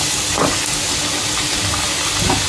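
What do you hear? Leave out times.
Flour-coated chicken pieces deep-frying in hot oil in a wok.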